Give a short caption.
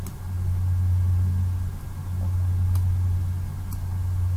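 A steady low hum, with a few faint, short clicks of a computer mouse.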